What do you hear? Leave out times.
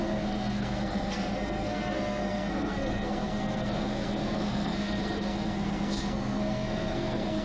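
Interior sound of a MAN NG 273 articulated city bus with an LPG engine and Voith automatic gearbox: the engine and driveline run steadily with a wavering whine.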